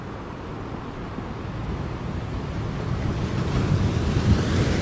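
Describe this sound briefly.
Wind buffeting the microphone over choppy sea, with waves washing.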